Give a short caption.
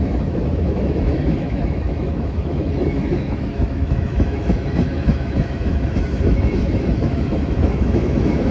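Freight train of tank cars rolling past at close range: a steady rumble of steel wheels on rail.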